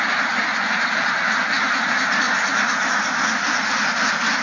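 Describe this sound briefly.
A large flock of domestic ducks quacking all at once, a dense, unbroken chorus of overlapping quacks.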